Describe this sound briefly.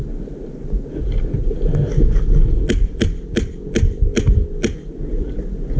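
Krytac MK18 airsoft rifle with a Wolverine HPA engine firing single shots as sharp cracks, in spaced groups.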